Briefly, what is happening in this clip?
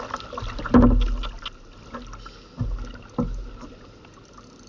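Double-bladed paddle strokes splashing water beside a sit-on-top kayak, with scattered knocks and thumps from the paddle and hull.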